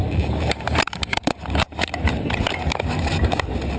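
A remote-piloted robot driving over asphalt, heard from its on-board camera: a steady low drone from the drive and wheels, with rapid clatter and knocks that come thickest about a second in.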